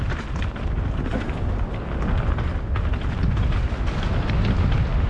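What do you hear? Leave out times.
Mountain bike rolling fast along a trail covered in dry fallen leaves: the tyres crackle and crunch through the leaves in many quick ticks, over a steady low rumble of wind buffeting the helmet camera's microphone.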